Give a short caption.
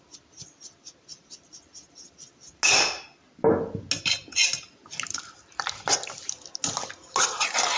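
Garlic powder shaken out of a glass spice jar in light, regular ticks.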